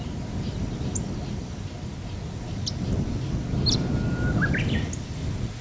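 Chestnut-eared bunting calling: short, sharp high notes scattered through, and a brief phrase about four and a half seconds in that holds one note and then rises. Under it runs a steady low rumble.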